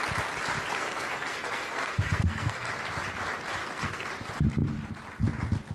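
Audience applauding, dying away near the end, with a few low thumps about two and a half and four and a half seconds in.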